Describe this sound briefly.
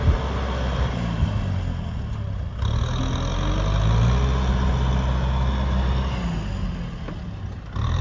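Kubota M6040 tractor's diesel engine working under load in mud, its pitch rising and falling again and again as it revs, with several abrupt breaks in the sound.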